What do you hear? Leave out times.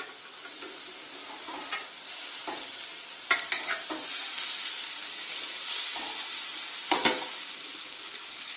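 Amla paste sizzling in a stainless steel kadai over a gas flame as cooked rice is tipped in from a steel vessel, with a steel ladle knocking and scraping against the pan. Several sharp metal knocks stand out over the steady sizzle.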